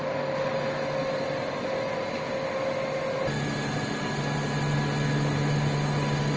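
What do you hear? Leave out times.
Steady machinery hum with several steady tones.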